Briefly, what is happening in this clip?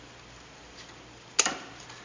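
Wire cutters snipping the black conductor to length at the breaker: a light rustle of handling.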